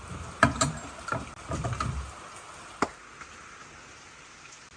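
Dry kindling sticks and paper being laid into a fireplace grate: wooden knocks and rustling for about two seconds, then one sharp knock about three seconds in.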